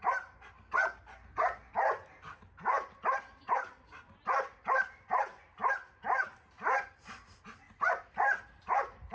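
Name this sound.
dog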